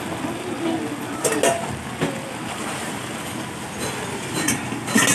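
A few light metallic clinks and knocks on a large aluminium pan as the food in it is moved, then a stainless steel lid knocking onto the pan about five seconds in.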